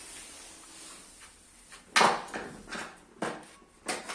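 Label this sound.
knocking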